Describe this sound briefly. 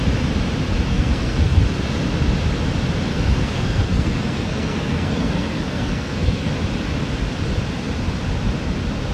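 Small waves breaking and washing up a sandy beach: a steady rush of surf, with irregular low wind rumble on the microphone.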